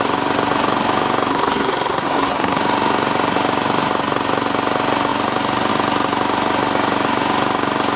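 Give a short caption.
Miniature railway train in motion on 7¼-inch gauge track: a loud, rapid, unbroken rattle of wheels and coach bodywork, over a steady drone.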